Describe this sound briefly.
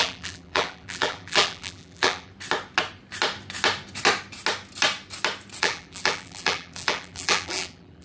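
A halved bitter melon being scraped out with a spoon, soft scraping with scattered clicks.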